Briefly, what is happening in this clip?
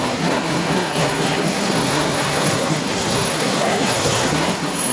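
Autorack freight cars rolling past close by: a steady rumble and rattle of steel wheels on the rails.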